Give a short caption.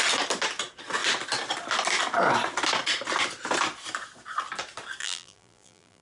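A small wrapper packet handled and torn open by hand.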